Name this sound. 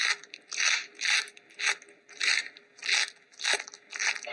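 crunching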